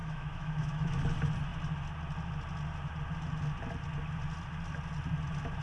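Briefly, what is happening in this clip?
Semi truck's diesel engine running under way, heard inside the cab: a steady low drone with the hum of road noise.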